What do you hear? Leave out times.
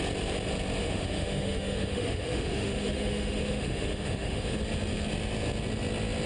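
KTM 690 SMC's single-cylinder four-stroke engine running steadily under way on a twisty road.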